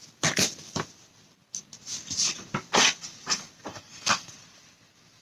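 Picture book being handled: a series of short paper rustles and soft knocks as the pages are turned and the book is moved, about seven or eight sounds spread unevenly.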